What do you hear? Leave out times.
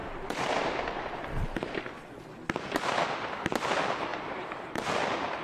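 Weco Asgard 180-shot compound firework battery firing.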